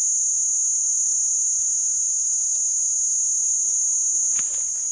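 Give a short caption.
Insects shrilling in a steady, high-pitched drone, with a couple of faint knocks.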